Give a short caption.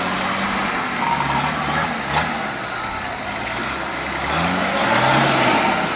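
Engines of modified 4x4 trial vehicles revving up and down as they crawl over rock, the pitch rising and falling again and again.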